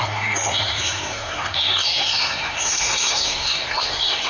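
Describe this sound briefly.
Songbirds chirping with short, downward-sweeping calls over a steady trickle of running water.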